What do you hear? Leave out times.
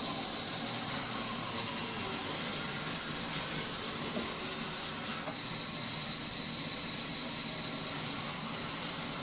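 Large band saw ripping a timber plank lengthwise: a steady, loud high-pitched hiss and whine of the blade cutting through the wood.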